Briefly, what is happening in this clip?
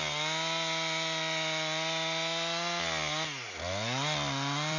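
Husqvarna 372XP two-stroke chainsaw ripping a rambutan log lengthwise.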